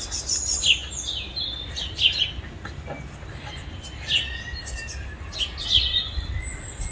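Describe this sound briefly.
Garden birds chirping and calling repeatedly in short high notes, over a steady low rumble.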